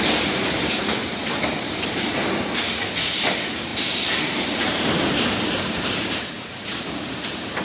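Empty square sheet-metal tins clanking as they are set down and pushed along a steel worktable, several separate knocks, over a steady high hiss of factory machinery.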